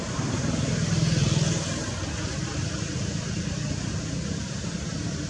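Steady rumble of road traffic, growing louder about a second in as a vehicle passes.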